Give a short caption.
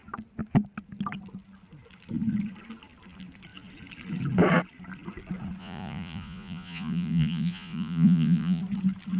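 Underwater sound through a submerged camera. A few splashes as it goes under.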